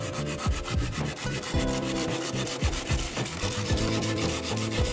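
A long knife blade scraping and sawing back and forth on a dry bamboo pole in fast, rasping strokes.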